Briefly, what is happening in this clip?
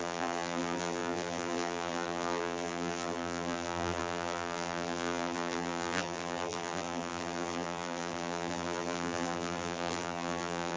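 Light rain falling.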